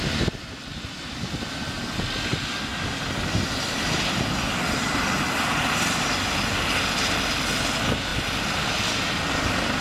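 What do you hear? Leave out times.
Eurocopter EC 135 P2 rescue helicopter running on the ground before lift-off: the whine of its twin turboshaft engines over the beat of the turning main rotor.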